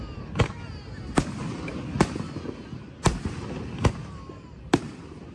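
Aerial fireworks shells bursting: seven sharp bangs, roughly one a second, with voices of the watching crowd between them.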